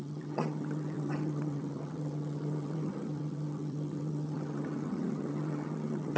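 Steady low drone of a motor launch's engine, with a short knock about half a second in.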